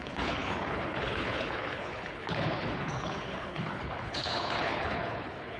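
Futsal ball being kicked and bouncing on a wooden sports-hall floor: several sharp thuds, each ringing on in the echo of a large hall.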